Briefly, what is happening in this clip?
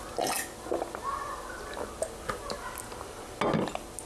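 Close-up eating sounds of a person chewing yam with owo stew: irregular chewing clicks and mouth smacks.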